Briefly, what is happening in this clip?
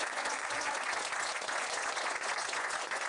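Audience applauding steadily.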